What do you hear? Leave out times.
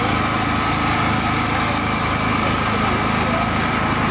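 Small portable generator engine running steadily at a constant speed.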